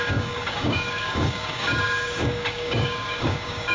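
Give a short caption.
Steam locomotive working.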